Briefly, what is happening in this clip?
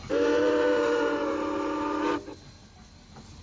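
Canadian Pacific 2816 Hudson steam locomotive's chime whistle.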